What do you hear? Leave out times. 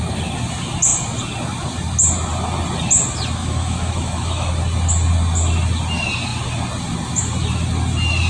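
Wild birds chirping at dawn.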